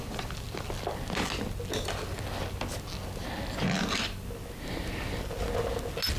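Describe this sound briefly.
Small handling noises as a motorcycle seat grab handle is unbolted with an Allen key and worked loose by hand: scattered faint clicks and rustles.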